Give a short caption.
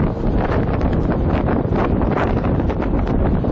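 Steady rumble of a car travelling at speed on an expressway, with wind buffeting the microphone in irregular gusts.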